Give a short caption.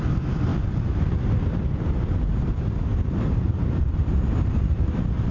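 Steady rush of wind over the rider's microphone at highway speed, with a Yamaha FZ-07's parallel-twin engine running underneath.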